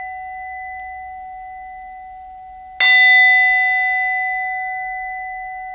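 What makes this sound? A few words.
bell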